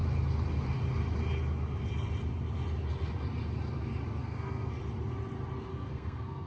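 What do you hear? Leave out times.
Several BNSF diesel-electric locomotives working slowly upgrade together, their engines giving a steady, heavy low drone over the rumble of the train.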